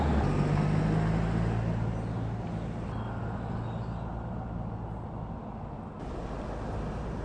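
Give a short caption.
A motor vehicle's engine running with road and traffic noise, its low hum shifting in pitch, in several clips joined with abrupt cuts.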